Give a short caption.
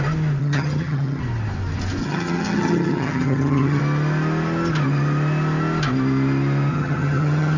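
Renault Clio Rally5's turbocharged 1.3-litre four-cylinder engine, heard from inside the cabin, running hard at high revs.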